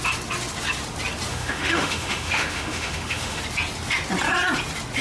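Two small dogs play-fighting, with scattered short dog noises and one brief wavering whine about four and a half seconds in.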